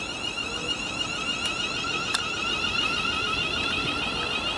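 London Northwestern Railway Class 350 Desiro electric train pulling away from the platform. Its traction equipment gives a warbling, high-pitched electric whine that grows steadily louder.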